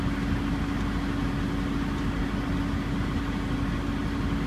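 A steady machine hum, one constant tone over an even rumbling noise, unchanging throughout.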